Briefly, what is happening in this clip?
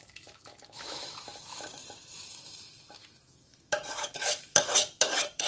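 Metal spoon scraping and tapping against glass bowls while spooning out liquid gelatin mixture: a few scattered clinks.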